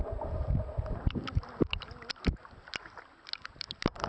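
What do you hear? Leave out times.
Water sloshing and gurgling around a camera taken underwater, with frequent sharp clicks.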